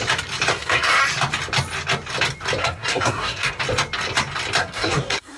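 Ratchet wrench clicking in quick, uneven runs as the seat-belt anchor bolt on the roll bar is worked, with a short bit of a voice about half a second in.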